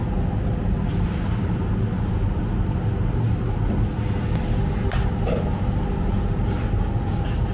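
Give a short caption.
Steady low rumble of room noise with a faint constant hum.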